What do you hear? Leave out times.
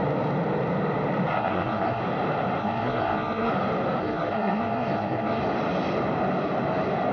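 Steady, unbroken rumble and hiss of a running vehicle, with faint steady tones over it.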